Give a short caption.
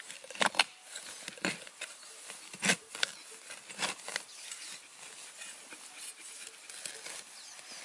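Small folding shovel stabbing and cutting into mossy forest soil and roots.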